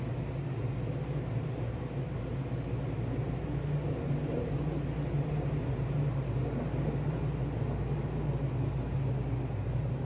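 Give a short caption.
Running noise inside a Tokyu 8500 series subway car with Hitachi chopper control, heard in the tunnel: a steady rumble of wheels and motors.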